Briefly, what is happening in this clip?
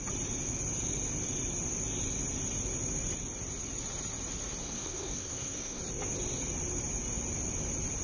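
Crickets chirring at night in a steady, high-pitched chorus with a fast, even pulse.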